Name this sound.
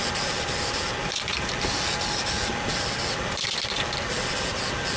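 spray can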